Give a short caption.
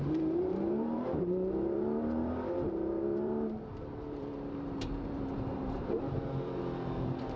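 Porsche 991 GT3 RS's naturally aspirated 4.0-litre flat-six accelerating hard past the roadside, its pitch climbing high and dropping at each quick PDK upshift, over several passes. Past the two-thirds mark it is heard from inside the cabin, still pulling hard through the gears.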